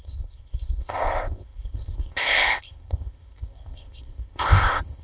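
Barn owl chicks giving hissing, rasping begging calls in the nest: three calls, the second the loudest, the last about a second before the end. Faint high peeps and rustling in the nest come between them.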